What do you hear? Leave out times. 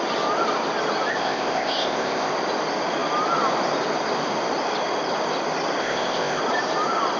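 Steady insect trilling of several high-pitched tones over a continuous background hiss.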